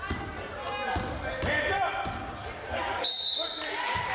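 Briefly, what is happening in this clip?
Basketball game in a gym: a basketball bouncing on the hardwood floor, with sneakers and the indistinct calls of players and spectators echoing in the large hall.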